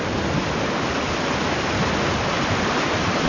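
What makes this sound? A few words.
creek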